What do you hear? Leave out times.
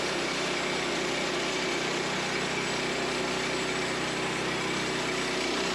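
Woodland Mills HM126 portable bandsaw mill running steadily under power, its gas engine held at a constant speed while the band blade is pushed slowly along through a log.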